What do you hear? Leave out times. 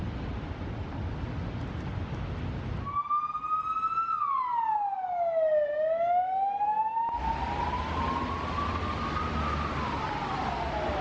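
Emergency vehicle siren wailing.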